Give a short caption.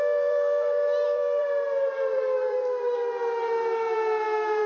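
Fire station's callout siren summoning the volunteer crew.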